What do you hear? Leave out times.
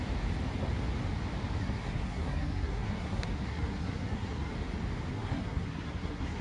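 Steady city road-traffic noise heard from high above the street.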